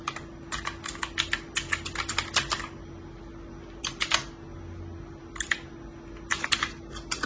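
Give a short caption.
Typing on an HP GK400F mechanical gaming keyboard.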